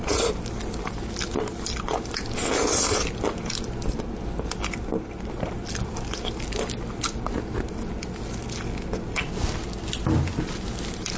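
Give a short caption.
Close-up eating sounds: biting, tearing and chewing tender braised pork rib meat pulled from the bone by hand. The sound is a string of irregular wet smacks and crunchy clicks that come in thicker flurries now and then.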